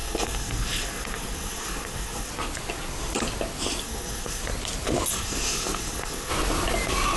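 Two dogs, a Siberian Husky puppy and a Springador, play-mouthing face to face: soft sniffing and mouth noises with scattered light clicks, the sharpest about three seconds in.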